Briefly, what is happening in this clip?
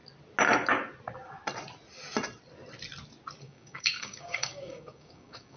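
Close-miked eating sounds.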